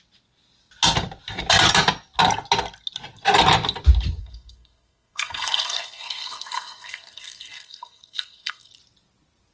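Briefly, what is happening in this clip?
Metal parts of a hand-crank pencil sharpener are lowered into a tub of liquid, with a run of splashes and knocks in several bursts.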